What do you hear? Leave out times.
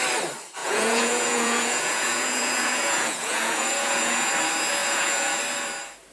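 Electric hand blender with a whisk attachment whipping an egg mixture in a glass bowl.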